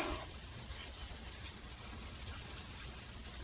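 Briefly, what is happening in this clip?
Steady high-pitched chorus of insects in the grass.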